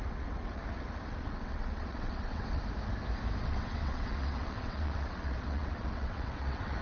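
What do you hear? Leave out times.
Steady outdoor railway-station background noise: an even rumble and hiss with heavy, unsteady low-end rumble and no single distinct event.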